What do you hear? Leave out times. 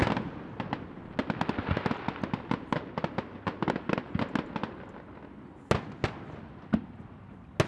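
Aerial fireworks shells bursting.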